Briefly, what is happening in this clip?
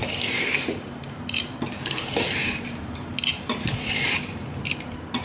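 Steel spoon stirring oily, spice-coated raw mango pieces in a stainless-steel bowl.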